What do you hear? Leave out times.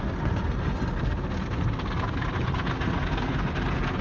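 Automatic car wash heard from inside the car: water spray and soap pelting the roof and glass while soft-cloth brushes rub across the windshield. It is a steady rushing noise with a heavy low rumble.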